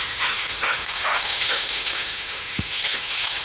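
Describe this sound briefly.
A dog nosing into shallow ditch water: faint, irregular little splashes and rustles.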